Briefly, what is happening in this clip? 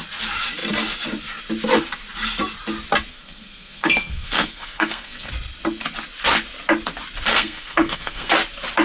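Thin wooden rolling pin rolling out flatbread dough on a floured wooden board: a rubbing, scraping sound broken by many light wooden knocks and clacks as the pin is rolled and tapped on the board.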